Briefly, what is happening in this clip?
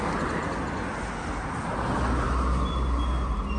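Road traffic passing close by: cars driving past, their engine and tyre noise swelling and fading.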